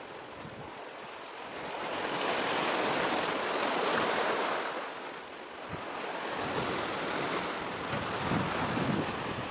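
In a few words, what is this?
wind and waves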